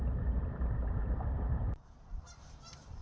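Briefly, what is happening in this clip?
Loud wind rumble and water rush as a fishing kayak pushes through choppy water.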